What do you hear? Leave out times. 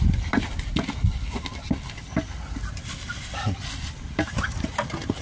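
Wooden stirring stick working thick ugali in an aluminium pot: irregular knocks and scrapes of the stick against the pot.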